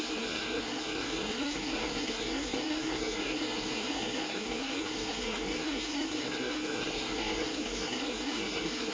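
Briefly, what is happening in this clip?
Steady cabin drone of a Boeing 737's CFM56 turbofan engines heard from a window seat over the wing, with two steady engine hums under a hiss of airflow, the engines holding an even thrust on approach.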